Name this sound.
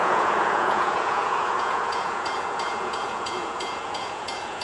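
locomotive horn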